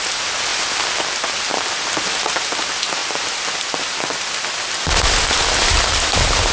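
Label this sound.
rain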